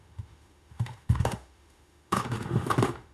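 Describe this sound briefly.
Irregular clicks, knocks and short scraping rubs of stamping supplies being handled and set down on a craft desk while cleaning up after stamping.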